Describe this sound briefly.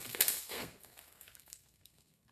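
Hands squishing, folding and stretching thick glossy slime mixed with clay, giving dense crackling and clicking as the slime sticks, tears and presses out trapped air.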